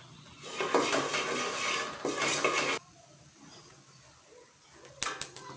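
Wooden spatula scraping and stirring salt through hot oil across the bottom of a metal cooking pot (degchi) for about two seconds, with a sharp knock at the start and a few light knocks near the end.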